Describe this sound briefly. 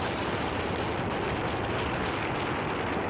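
Steady wind rushing over the microphone of a motorcycle on the move, over the low hum of the bike's engine at a steady cruising speed.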